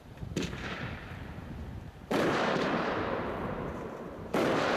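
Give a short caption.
Lesli Hot Rod firework shots bursting in the air.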